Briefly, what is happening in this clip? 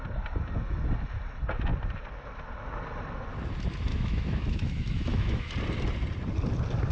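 Wind buffeting an action camera's microphone as a downhill mountain bike descends a dirt trail, with tyres on dirt and gravel and the bike knocking and rattling over bumps.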